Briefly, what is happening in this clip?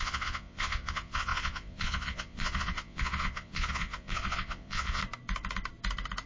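Typing on a Redragon K599 Deimos mechanical keyboard with Redragon RD Red linear switches and PBT OEM-profile keycaps.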